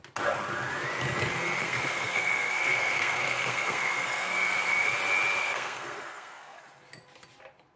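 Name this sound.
hand mixer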